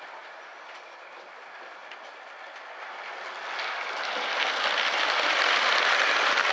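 Model Class 350 electric multiple unit running along the layout's track, growing louder as it approaches and passes close by, with rapid clicking of its wheels over the rail joints.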